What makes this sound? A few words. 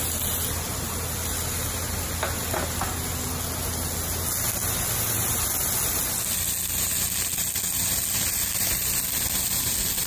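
frying steak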